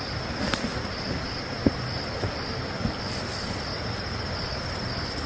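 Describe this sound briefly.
Steady high-pitched insect drone, with scattered sharp knocks or clicks at irregular intervals.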